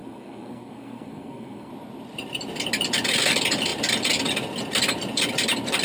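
A mechanical ratcheting clatter from a control mechanism in a Boeing 737-800 simulator cockpit: a loud, uneven run of clicks that starts about two seconds in and stops abruptly, over the steady hum of the cockpit.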